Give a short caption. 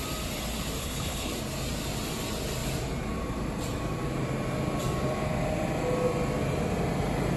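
New York City subway train running into the station, growing steadily louder as it nears.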